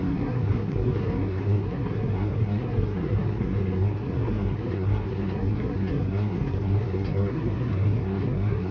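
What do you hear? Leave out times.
Engine of a yellow work vehicle running steadily as it drives, heard from inside its cab as a constant low drone.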